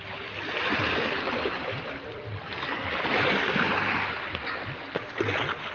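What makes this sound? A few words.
waves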